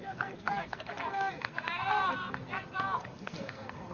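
Several voices shouting short, high-pitched calls across a soccer pitch in quick succession, overlapping one another.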